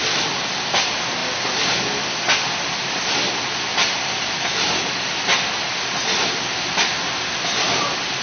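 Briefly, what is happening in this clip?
Laser cutting machine at work on stainless steel railing posts.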